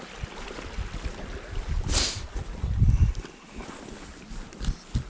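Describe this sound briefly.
Wind buffeting the microphone in uneven gusts, over the faint running of a small, shallow stream, with a few scattered clicks.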